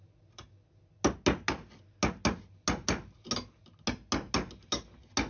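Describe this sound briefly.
Hammer tapping a dented brass blowtorch chimney against a metal table leg used as an anvil, knocking the dents out.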